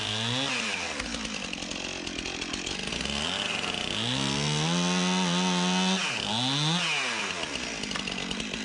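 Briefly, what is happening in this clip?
Two-stroke chainsaw running and cutting into log rafters, its engine revved up and down repeatedly.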